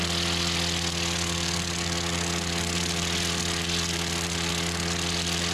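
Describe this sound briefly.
Brush cutter engine running steadily at high speed while its metal blade cuts through grass and weeds.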